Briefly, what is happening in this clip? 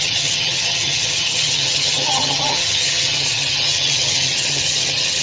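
A steady machine hum under a constant hiss, with no clear strokes or rhythm.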